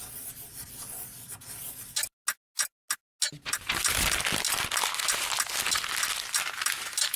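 A sheet of drawing paper being crumpled into a ball: a dense, crackling crinkle that starts about halfway through, after four sharp single clicks.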